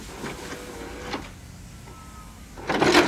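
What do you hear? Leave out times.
Cloth and chalk rubbing on a framed chalkboard: a series of short scratchy strokes.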